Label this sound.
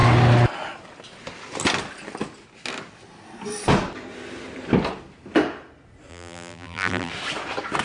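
car door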